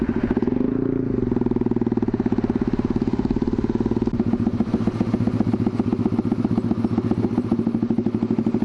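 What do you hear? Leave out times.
Honda fuel-injected underbone motorcycle's single-cylinder engine running at low speed and idling steadily.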